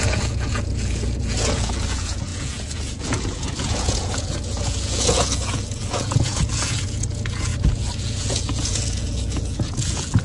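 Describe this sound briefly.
Rustling, scraping and scattered knocks of someone moving about inside a parked car and fitting mesh covers over the windows, with a few sharper knocks, over a steady low hum.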